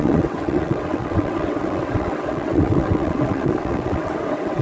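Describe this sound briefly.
Steady background hum and rumble.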